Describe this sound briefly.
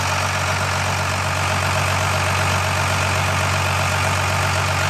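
1991 Dodge W250's 5.9-litre Cummins inline-six turbo diesel idling steadily.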